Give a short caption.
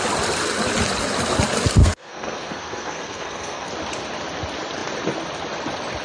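Shallow rocky mountain stream running, a steady rush of water.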